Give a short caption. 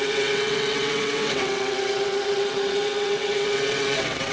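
Works Kawasaki KR750 three-cylinder two-stroke racing engine under way, heard from on board.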